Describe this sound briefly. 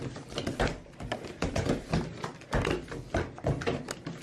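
Playing cards being passed quickly from hand to hand and set down on a wooden table, making an irregular run of light taps and slaps.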